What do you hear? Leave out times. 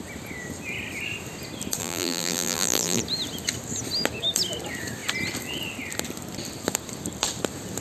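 Wood fire burning in a barbecue grill, crackling with irregular sharp pops over a low hiss, while small birds sing and chirp around it.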